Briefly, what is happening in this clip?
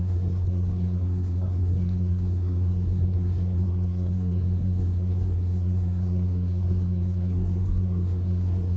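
Steady low engine-like drone made of several constant low tones, unchanging throughout.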